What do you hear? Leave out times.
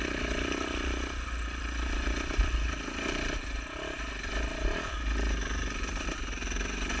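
Husaberg FE450 enduro motorcycle's single-cylinder four-stroke engine running under way on a dirt trail, its note rising and falling with the throttle.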